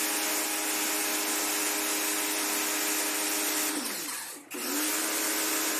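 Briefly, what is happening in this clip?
Electric pressure washer running, its motor humming steadily under the hiss of the water jet spraying the fins of a split air conditioner's indoor coil.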